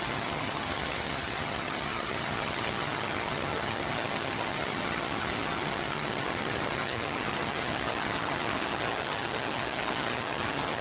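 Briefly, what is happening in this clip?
Strong thunderstorm wind rushing through the trees as a steady roar that swells in slow gusts.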